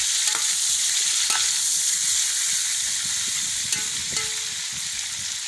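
Chunks of meat sizzling in hot fat in a metal pot as they are browned, with a metal ladle scraping and clinking against the pot several times as they are stirred.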